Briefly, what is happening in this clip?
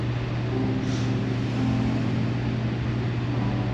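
A steady low hum over even background noise, with faint held tones that shift in pitch a few times.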